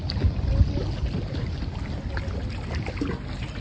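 Small waves on a lake lapping and splashing, over a low rumble that swells briefly about a second in.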